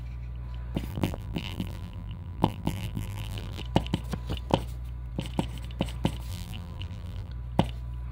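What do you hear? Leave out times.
Writing by hand on paper: scratchy strokes in short spells, with sharp ticks scattered between them, over a faint steady hum.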